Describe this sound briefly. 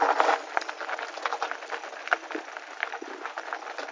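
Mountain bike riding down a rough gravel and dirt trail: tyres crunching over stones while the bike rattles with many irregular small knocks and clatters.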